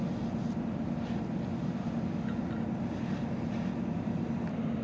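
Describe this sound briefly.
A steady diesel engine drone with an unchanging low hum, typical of a fire engine running its pump to supply hose lines, under a rushing hiss.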